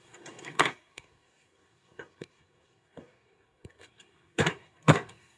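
Wooden knocks and clatter from a wooden bee box and its frames being handled: a string of separate sharp knocks, the two loudest close together near the end.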